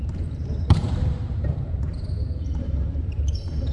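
A volleyball struck once with a sharp slap about a second in, over the low hum and echo of a large indoor sports hall.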